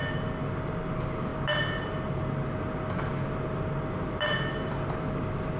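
Coordinate measuring machine with a touch-trigger probe running an automatic program, giving a sharp click with a short ring at each probe touch. There are three strong clicks about two seconds apart and fainter ones between them, over a steady machine hum.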